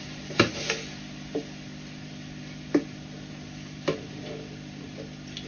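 A few light, separate clicks and taps of a plastic bottle being handled over a plastic tub. Near the end, liquid starts pouring from the bottle into the tub.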